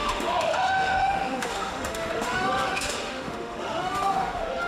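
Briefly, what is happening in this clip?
Badminton play in a large hall: sharp racket hits on the shuttlecock and footfalls on the wooden court floor, under continual voices echoing around the hall.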